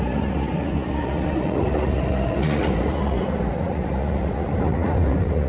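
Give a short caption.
Keisei 3100-series electric train pulling away and gathering speed, heard from the driver's cab.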